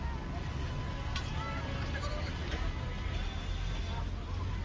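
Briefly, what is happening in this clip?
Busy street ambience: people talking over a steady low rumble of vehicle engines and traffic, with a few sharp clicks.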